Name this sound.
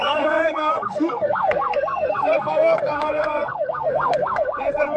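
siren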